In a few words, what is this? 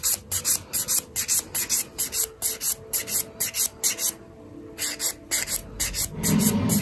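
nail file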